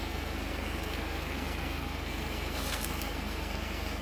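Steady low hum of a running motor with a fast, even pulse, with a few faint clicks about three seconds in.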